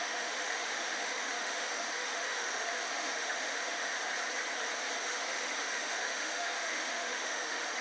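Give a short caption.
A running shower: a steady, even rush of spraying water that does not change.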